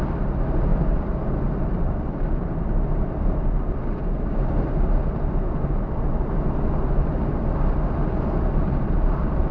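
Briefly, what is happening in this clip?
A car driving: steady road and engine noise with a strong deep rumble.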